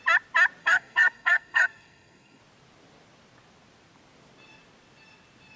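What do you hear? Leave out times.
A turkey call working hen yelps.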